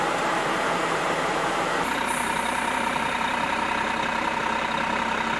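Military convoy vehicles driving on a dirt road, with engine and tyre noise. About one and a half seconds in, the sound changes abruptly to a steady engine drone with a constant hum, as heard riding on one of the vehicles.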